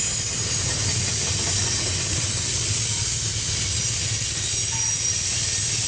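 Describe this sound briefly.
Double-stack intermodal container train's well cars rolling past: a steady rumble of steel wheels on rail with a constant high hiss, and a few brief faint high squeals.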